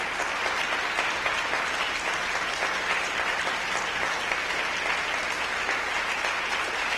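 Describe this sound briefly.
Audience applauding.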